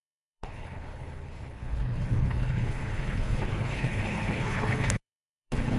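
Abarth 500C's 1.4 turbo four-cylinder heard from inside the cabin while driving, with road noise; the engine note climbs in pitch near the end as the car accelerates. The sound cuts in abruptly about half a second in and drops out for about half a second near the end, a fault in the recording's audio.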